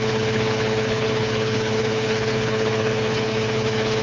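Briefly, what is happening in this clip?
Engine and pusher propeller of a tandem powered parachute running steadily in flight. It is a constant drone with one strong held tone that does not change pitch or level.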